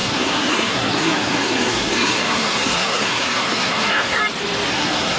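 A crowd of Simson two-stroke mopeds running together as a column rides off at low speed, a dense steady engine noise. A horn beeps twice, briefly, about three and a half seconds in.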